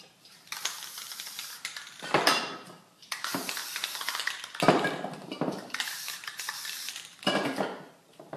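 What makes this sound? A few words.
spray can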